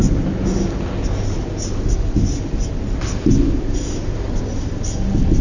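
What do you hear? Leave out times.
Marker pen writing on a whiteboard: a run of short, quiet squeaks and scratches, one for each stroke of the letters, in an uneven rhythm.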